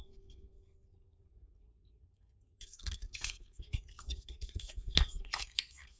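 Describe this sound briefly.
Close-miked paper handling.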